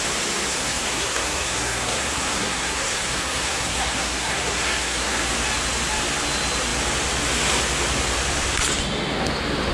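A steady, even hiss of background noise with one sharp click near the end.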